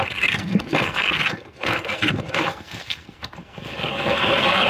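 Ice auger cutting into lake ice: uneven scraping strokes, then a longer, steadier grind of about a second and a half that stops abruptly near the end.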